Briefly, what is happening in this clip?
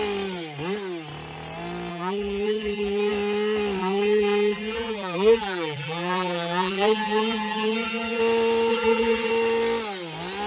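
Husqvarna two-stroke chainsaw cutting into an upright log. The engine holds high revs through each cut.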